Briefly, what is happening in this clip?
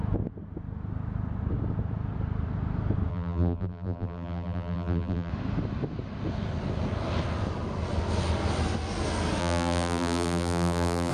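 Lockheed C-130 Hercules four-engine turboprop passing low directly overhead on landing approach.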